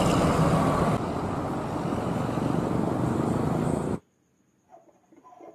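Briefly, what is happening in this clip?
Intercity coach engine and bus-terminal vehicle noise, steady and loud.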